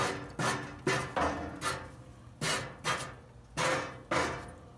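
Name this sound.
scraping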